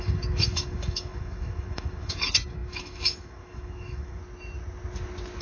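Light metallic clinks and ticks of a bolt, nut and washer being handled and fitted against a steel trac bar bracket on an axle housing, loudest in a cluster midway, over a faint steady hum.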